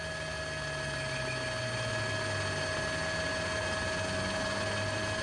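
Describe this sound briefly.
Steady engine drone whose low pitch falls slowly, under a constant high electrical whine.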